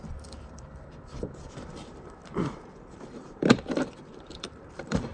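Metal clasp and latches of a weathered violin case clicking and rattling as they are worked open by hand. There are a few scattered clicks, the loudest about three and a half seconds in.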